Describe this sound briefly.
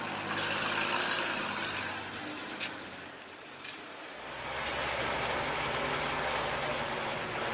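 Zil-164 dump truck's straight-six petrol engine running as the truck drives, its note rising and falling, with a few sharp knocks.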